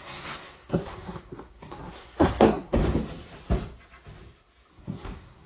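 Bubble-wrap packing rustling and crinkling as it is pulled out of a cardboard box, in several separate handfuls, loudest about halfway through, with a dull knock or two of handling.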